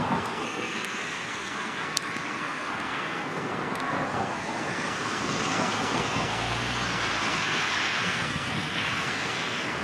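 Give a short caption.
Steady rushing of shallow river water mixed with road traffic noise.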